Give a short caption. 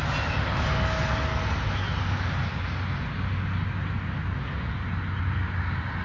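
Steady road traffic noise from cars on the adjacent street, with a constant low hum underneath.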